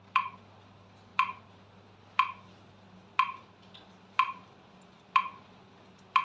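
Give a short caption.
Metronome ticking at 60 beats per minute.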